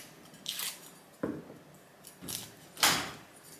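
A red onion being cut up with a kitchen knife: about six short, crisp crackling cuts and skin tears, with a knock on the cutting board about one and a half seconds in and the loudest crackle about three seconds in.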